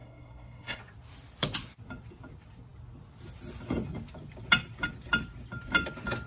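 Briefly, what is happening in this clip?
Hand-tool work on a car's rear disc brake: a socket wrench loosening the caliper bracket bolts, with irregular metal clicks and clanks as the tools and bracket are handled.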